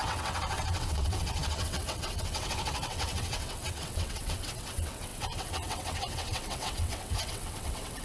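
Paintbrush scrubbing and dabbing acrylic paint onto a painting board in quick, repeated scratchy strokes, the bristles brushing the clouds into the sky.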